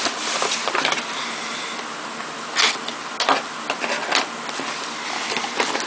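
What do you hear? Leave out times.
Hands handling and opening a cardboard trading-card hobby box: a low rustling with scattered sharp clicks and taps as the box is turned and its lid is worked open.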